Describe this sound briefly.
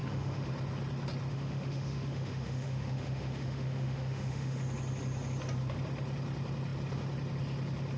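Kubota RX-203S compact excavator's diesel engine running at a steady speed while the boom, arm and bucket are worked hydraulically, with a few sharp clicks from the machine scattered through it.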